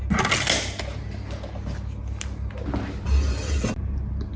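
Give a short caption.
Metal tools and a thin stainless steel sheet handled on a workbench: scattered clinks, scrapes and knocks.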